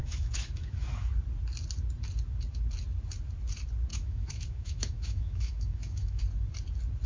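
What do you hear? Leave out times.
Small, irregular clicks and a few short swishes and rustles from hands handling acrylic-pouring tools and paint cups, with one brief squeak, over a low steady hum.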